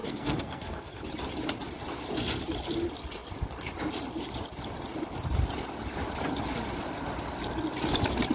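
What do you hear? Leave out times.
Domestic pigeons cooing in short low calls, with occasional brief flutters of wings as birds take off and land.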